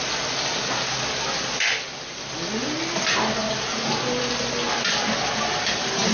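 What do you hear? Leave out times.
Thin-sliced chicken frying in oil in a pan, a steady sizzle, with metal tongs clicking and scraping against the pan as the pieces are lifted out.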